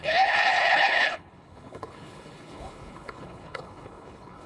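A goat bleating once near the start: one loud, wavering call lasting about a second.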